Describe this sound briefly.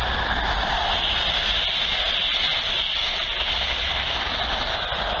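Class 43 HST diesel power cars and coaches passing through stations at speed: a loud, steady rush of engine and wheel noise.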